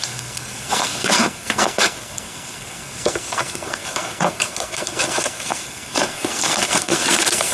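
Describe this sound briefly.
Irregular handling noises of packaging and the plastic parts of a Miele S6 canister vacuum: scrapes, crinkles and clicks in short bursts with pauses between them.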